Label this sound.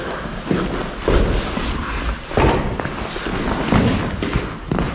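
footsteps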